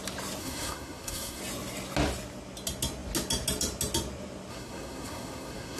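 Wire whisk clinking and scraping against a stainless steel skillet while gravy is whisked. There is one sharp knock a little over one and a half seconds in, then a quick run of clinks for about a second and a half.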